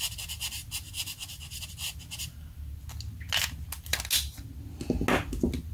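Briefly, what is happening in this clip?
Felt tip of an alcohol ink marker dabbed quickly over a dip-powder nail.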